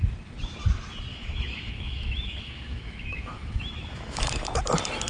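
Birds chirping over a low rumble of handling. About three-quarters of the way in, a spinning reel starts clicking rapidly and keeps on: the reel ratcheting under load from a hooked turtle, with a thump among the clicks.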